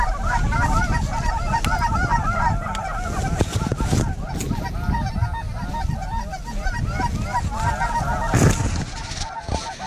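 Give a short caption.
A large flock of Canada geese honking, many short overlapping calls running on without a break, over a low rumble.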